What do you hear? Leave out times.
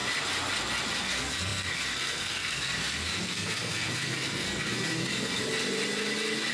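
Battery-driven TOMY Trackmaster toy tank engine (a 2012 Thomas chassis) running along plastic track: its small electric motor and gears whir with a fast, even clicking.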